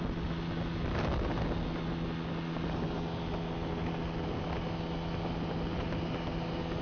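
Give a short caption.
A motor running at a steady pitch under heavy wind noise buffeting the microphone.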